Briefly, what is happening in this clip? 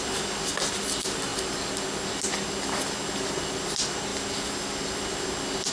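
Fingers picking at the tape on a laptop's protective wrap: about half a dozen small clicks and crinkles scattered through, over a faint steady hum.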